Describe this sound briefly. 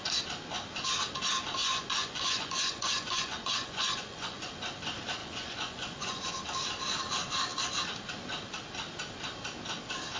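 Small paintbrush dabbing and scratching paint onto a plastic model part.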